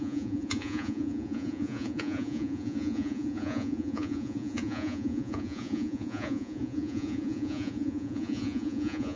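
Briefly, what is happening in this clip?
Wooden spatula stirring and scraping curry sauce in a frying pan on the stove.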